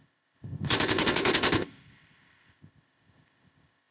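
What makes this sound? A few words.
machine gun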